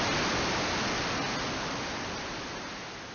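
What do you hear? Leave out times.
RC model jet in flight heard from its onboard camera: loud, steady rushing of air over the microphone mixed with the turbine's roar.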